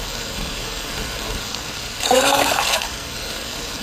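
Water running and splashing steadily as a small saucepan is filled with water a measuring cup at a time.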